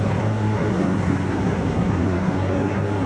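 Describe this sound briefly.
Steady street traffic heard from inside a tram: cars and vans passing with low engine hums that rise and fall, mixed with the tram's own running noise.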